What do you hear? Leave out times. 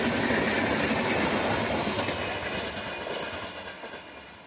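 WAP-4 electric locomotive sounding its horn in three blasts as it approaches, the last the longest.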